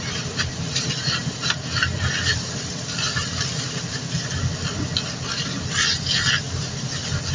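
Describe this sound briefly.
Burning pickup truck fire crackling and popping in irregular short bursts over a low steady rumble.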